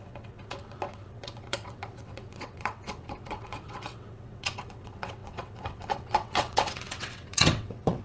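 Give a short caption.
Screwdriver backing small screws out of a plasma ball's plastic base, with rapid small clicks and ticks of the screws and the plastic being handled.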